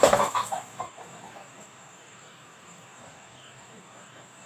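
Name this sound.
chicken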